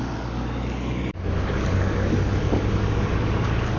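Low, steady hum of open-air background, then, after an abrupt cut about a second in, the steady low drone of a coach bus's engine heard from inside the bus.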